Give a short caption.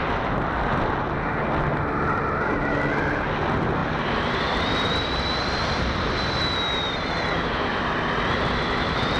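Onboard sound of a radio-control model Cessna 350 in flight: the motor and propeller whine, wavering in pitch, over heavy rushing wind noise on the wing-mounted microphone.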